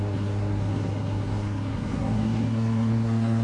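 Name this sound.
outboard motor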